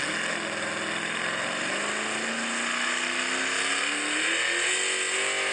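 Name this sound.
tractor engine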